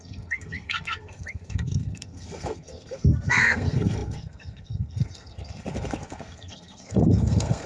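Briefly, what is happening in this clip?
A flock of house crows feeding.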